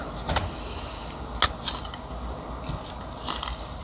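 A person quietly chewing food, with one sharp click about one and a half seconds in.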